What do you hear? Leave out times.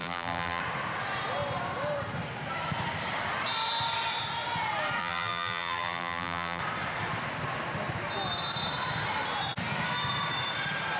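Indoor volleyball rally in a large, reverberant sports hall: the volleyball being hit and bouncing, players' shoes squeaking on the court, and voices calling and chattering around the courts.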